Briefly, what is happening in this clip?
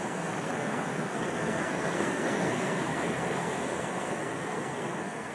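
Ocean surf washing over a rocky shore, with wind buffeting the microphone.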